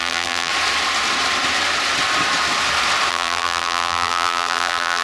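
Model trains running on the layout: a steady whir of the locomotive motors with the hiss of wheels rolling on the rails.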